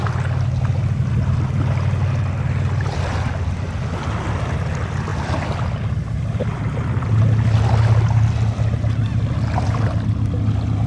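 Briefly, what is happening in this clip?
Shallow beach swash.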